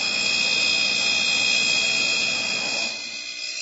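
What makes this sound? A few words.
tool sharpener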